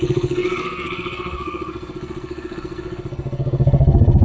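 KTM Duke 200's freshly rebuilt single-cylinder engine idling steadily, heard close up. It grows louder and deeper near the end. It runs smooth, without abnormal noise: "smooth, ekdam silent", butter-smooth.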